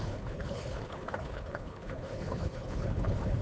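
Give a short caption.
Golf cart on the move: a steady low rumble of the ride.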